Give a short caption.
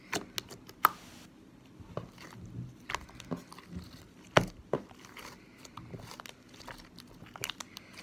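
Glitter slime being squished, poked and stretched by hand, giving off irregular sharp clicks and pops.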